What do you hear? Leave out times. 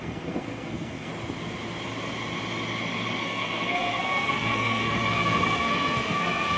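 Nishitetsu electric commuter train moving through the station, with a whine that rises in pitch and steady squealing tones over the running noise.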